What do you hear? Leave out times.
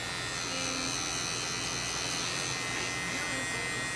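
Small cordless pet trimmer buzzing steadily as it clips the fur from between a cat's paw pads.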